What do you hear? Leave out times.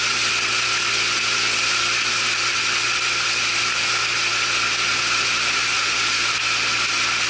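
Boat's outboard motor running steadily at cruising speed, a constant drone with a whine over it.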